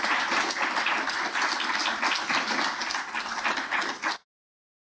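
Audience applauding, many hands clapping, cut off suddenly about four seconds in.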